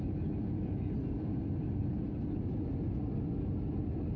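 Steady low rumble inside the cabin of an Airbus A320-family airliner on final approach: jet engine and airflow noise heard from a window seat over the wing.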